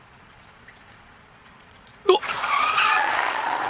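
Car brakes slammed on, tyres screeching on the road for about two seconds in an emergency stop, starting a little over two seconds in with a short startled cry. Before it there is only a quiet steady hiss of rain.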